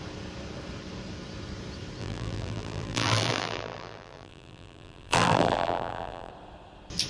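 Two shots from a .44 cap-and-ball revolver, a Pietta reproduction of the Colt 1860 Army with an 8-inch barrel, about two seconds apart, each crack ringing out with a long fading echo; the second is the louder. A shorter, weaker crack comes near the end, over the steady hum of a generator.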